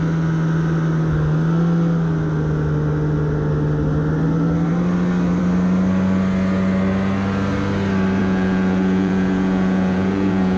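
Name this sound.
snowmobile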